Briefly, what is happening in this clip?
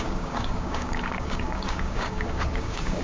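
Close-miked mouth sounds of eating fresh strawberries: small wet chewing clicks.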